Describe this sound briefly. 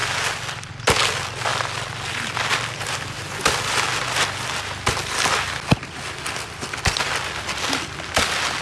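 A blade chopping at woody branches.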